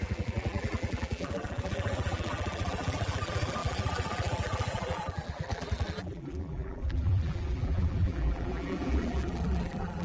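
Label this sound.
outboard motor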